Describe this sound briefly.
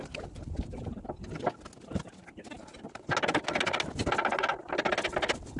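Steel pry bar and hand tools working at a seized steel boiler-mount bracket: metal scraping, rattling and knocking in short bursts.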